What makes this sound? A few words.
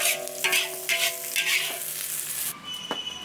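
wok stir-frying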